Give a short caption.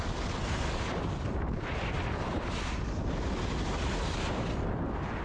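Wind buffeting the microphone of a body-worn action camera during a fast ski run, with skis hissing and scraping over firm groomed snow. The rush swells and dips with each turn.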